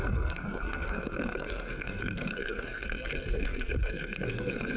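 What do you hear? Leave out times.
Underwater sound through an action camera's built-in microphone: a muffled, sloshing rumble of water moving against the camera as it glides over a reef, with many scattered faint clicks.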